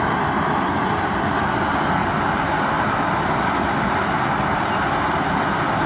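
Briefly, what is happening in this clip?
MAPP-gas burner firing into a small melting furnace, a steady even rushing noise with no change, as the crucible of gold nuggets is brought to melting heat.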